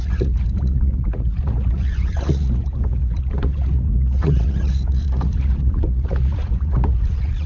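Wind buffeting the microphone with a steady low rumble, over water lapping at a kayak's hull, with scattered short knocks throughout.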